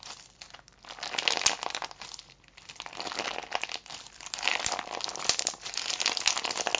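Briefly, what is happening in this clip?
Clear-base slime with small heart-shaped add-ins being squeezed, folded and stretched by hand. It gives crackly, crinkling pops in repeated bursts, one with each squeeze, with short pauses between.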